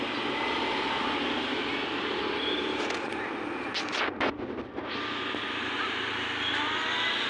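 Steady outdoor background noise, like distant road traffic, with three short loud bursts of noise close together about halfway through.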